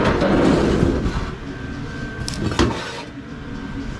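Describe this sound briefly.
Knocks, clunks and scraping as gear is handled inside an enclosed cargo trailer, ending with the trailer's side door being opened, over a faint steady high tone.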